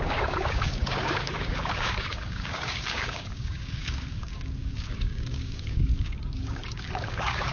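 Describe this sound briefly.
Shallow muddy water splashing and sloshing as a large woven basket is pushed through it and lifted, with water trickling and draining out through the weave, in repeated irregular splashes.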